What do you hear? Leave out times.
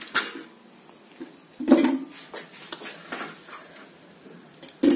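Cut onion pieces dropped and handled into a stainless-steel mixer-grinder jar: a run of small clinks and knocks against the steel.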